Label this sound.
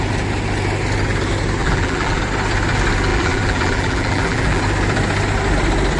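tractor engine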